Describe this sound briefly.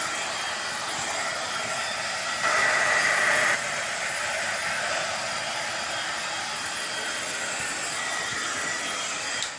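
Craft heat gun blowing steadily, drying paper soaked with water-based dye.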